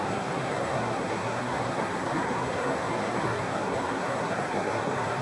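Steady, even rushing noise with no distinct events, along with a faint constant high tone.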